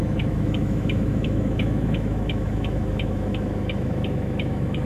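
Vehicle engine idling steadily as a low hum, with a short high chirp repeating evenly about three times a second over it.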